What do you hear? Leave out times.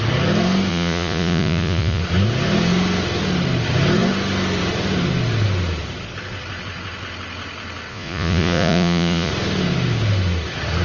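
2015 Chevrolet Silverado 2500HD's 6.6-litre Duramax V8 turbodiesel heard at the exhaust tip, revved in quick blips two or three at a time, each rising and falling back, with the engine dropping to idle between the clusters.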